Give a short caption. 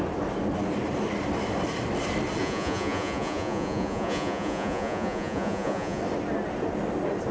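An R-68 subway car running at speed, heard from inside the front car: a loud, steady rumble of motors and wheels on the rails, with a few brief clanks along the way.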